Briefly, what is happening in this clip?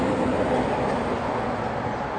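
Outdoor road traffic noise.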